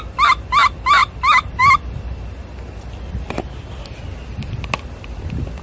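Baby monkey screaming: a quick run of about six short, high calls, each wavering in pitch, which stops about two seconds in. A few faint clicks follow.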